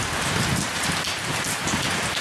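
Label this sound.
rain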